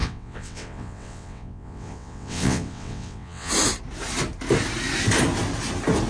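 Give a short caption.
Large race car body panels being worked loose from a stack, with irregular scraping, rubbing and knocking of sheet panels against each other and the things around them.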